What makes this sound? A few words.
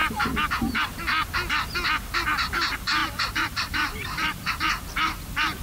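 bird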